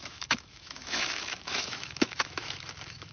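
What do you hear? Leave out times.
A hoe and a hatchet chopping into a rotten, fibrous sugar palm trunk, tearing and crunching through the crumbly wood and dry fibres.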